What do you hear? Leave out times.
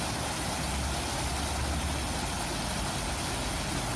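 Shallow stream water rushing and splashing over a low rock weir and riffle, a steady, even rush with a low rumble that swells now and then.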